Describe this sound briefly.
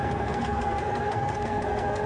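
Cab noise of an FS E.656 electric locomotive under way, with a steady rumble and whine.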